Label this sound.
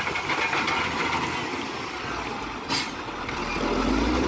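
motor grader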